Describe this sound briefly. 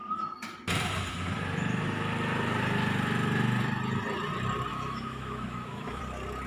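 Motor scooter being started: a few clicks.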